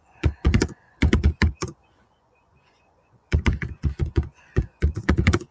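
Typing on a computer keyboard: a run of keystrokes, a pause of about a second and a half, then a quicker, denser run of keys to the end.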